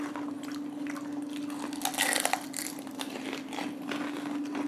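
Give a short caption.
Crisp panipuri (golgappa) shells crunching as they are bitten and chewed, in scattered bursts, over a steady low hum.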